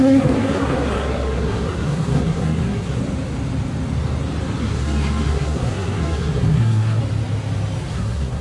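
Kubota compact tractor's diesel engine idling with a steady low rumble.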